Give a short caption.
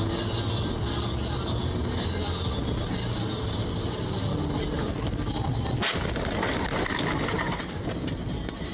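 Road and engine noise inside a car on a wet highway.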